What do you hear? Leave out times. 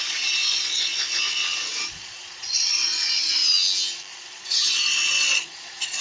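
Handheld angle grinder with a cut-off disc grinding into a steel bar.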